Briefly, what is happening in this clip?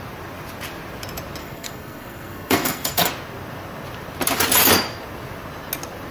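Metal hand tools and parts clinking against an outboard powerhead block as a drill guide is fitted over a broken screw and snugged with a small wrench.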